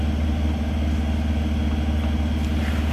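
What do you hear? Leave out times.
Air compressor running steadily, a constant hum with a hiss of air, while it inflates a pipe-patch packer. A few faint ticks sound over it.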